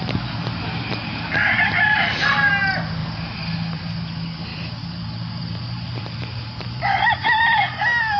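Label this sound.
rooster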